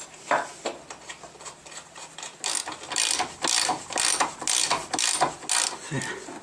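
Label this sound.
ratchet wrench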